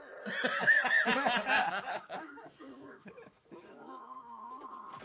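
Movie soundtrack of a man yelling and groaning in an animal-like way as he squeezes out of a rhinoceros's rear end, loudest about half a second in, then fading.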